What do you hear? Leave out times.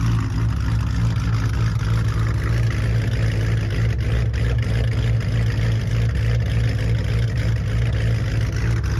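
2003 Mustang SVT Cobra's built DOHC modular V8, with a 2.9 L Whipple supercharger, Kurgan custom-grind cams and Kooks long-tube headers, idling steadily with a choppy, lumpy cam idle through the exhaust.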